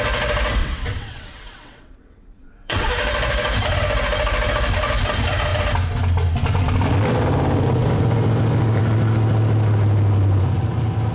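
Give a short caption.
Twin-turbo 427 cubic-inch Dart LSX V8 being started.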